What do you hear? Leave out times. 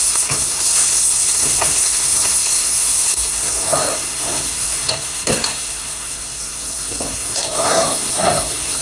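Chicken pieces sizzling in hot oil in a stainless-steel frying pan, with a metal spoon scraping the pan and clinking against it now and then as it stirs and breaks up the meat.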